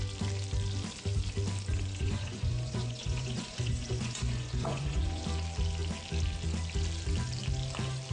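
Marinated chicken pieces sizzling in hot melted butter in a frying pan: a steady crackling hiss, with a couple of light clicks midway.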